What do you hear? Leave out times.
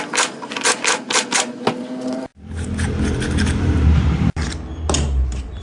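Cordless drill run in short trigger bursts, boring holes through a hand-held disc, with a faint motor whine in each burst.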